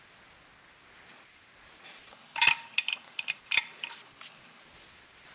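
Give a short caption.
Small hard objects clicking and knocking as fly-tying tools are handled on the bench.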